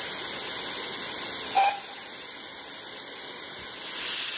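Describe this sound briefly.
Steam locomotive letting off steam: a steady hiss.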